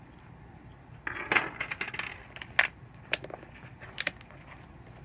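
A metal keychain, a split keyring with an enamelled medallion, clinking and jangling as it is set down on a wooden tabletop. There is a cluster of metallic clinks about one and a half seconds in, followed by a few sharp single clicks.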